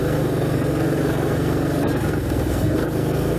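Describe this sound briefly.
Motorcycle engine running while riding, its pitch rising and falling with the throttle.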